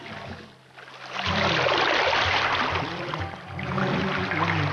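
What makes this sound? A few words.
water splashing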